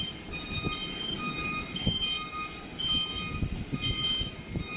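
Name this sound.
reversing truck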